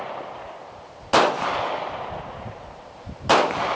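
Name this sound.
gunshot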